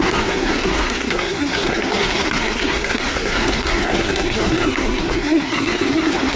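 Varla Eagle One electric scooter riding over a leaf-covered trail: its hub motors give a steady whine, with the tyres crackling over dry leaves and twigs and many small ticks and rattles.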